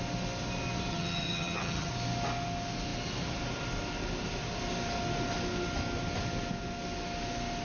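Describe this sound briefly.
495-ton Sumitomo injection molding machine running, a steady hum and hiss with sharp knocks and clunks here and there.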